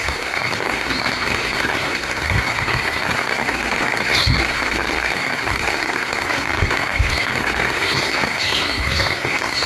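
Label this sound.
rain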